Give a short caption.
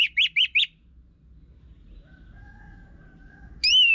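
Orange-headed thrush singing three loud phrases of rapid, repeated high whistled notes.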